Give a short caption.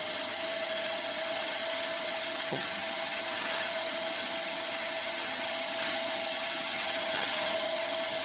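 Barrel-type vacuum cleaner running steadily with a constant whine, as jackets are fed into the suction intake on its side.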